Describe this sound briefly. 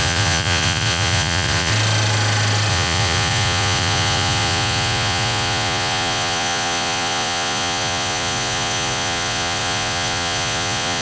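2022 Mercedes-AMG GLA 45's turbocharged four-cylinder engine running while driving, heard from inside the cabin with road noise.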